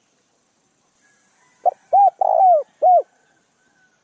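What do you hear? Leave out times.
Caged decoy spotted dove cooing.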